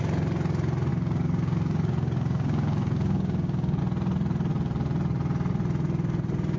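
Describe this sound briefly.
Engine of a small wooden motor boat running at a steady speed while under way, an even, unchanging drone.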